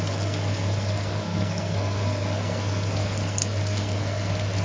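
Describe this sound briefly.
Sparge water from a pump's outlet pipe trickling and splashing onto a spoon diffuser over the grain bed of a mash tun, a steady liquid patter over a constant low electric hum from the pump.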